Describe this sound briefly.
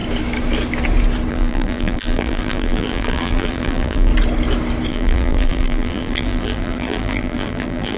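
Close-miked eating of deep-dish supreme pizza: forkfuls bitten and chewed with wet mouth sounds, swelling louder now and then. A few sharp clicks, over a steady low hum.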